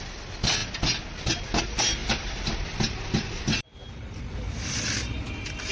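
Irregular knocks and clatter that cut off abruptly a little under four seconds in, followed by a steady low rumbling background noise.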